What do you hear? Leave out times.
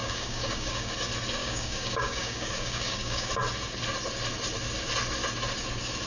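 Dumplings sizzling steadily as they pan-fry. Over it, a knife taps on a wooden cutting board as garlic cloves are trimmed.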